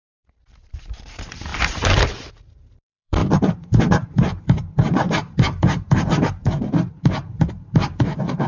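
Pencil writing on paper: a steady run of short, scratchy strokes, about three or four a second, starting a few seconds in. A brief rustle comes before it, about a second in.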